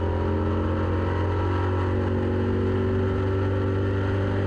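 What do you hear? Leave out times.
Race car engine running hard at speed.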